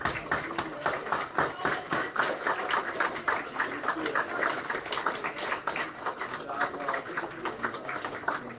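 A roomful of people applauding, a dense patter of hand claps with voices mixed in. The applause dies away near the end.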